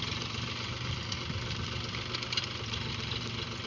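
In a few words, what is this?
tractor engine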